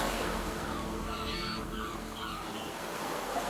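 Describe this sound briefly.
Surf washing ashore, swelling and easing off in slow waves, with small birds chirping in short repeated notes over it.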